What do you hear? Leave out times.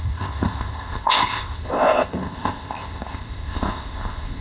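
Small dog snoring in its sleep: irregular short snorts with little squeaky breaths between them.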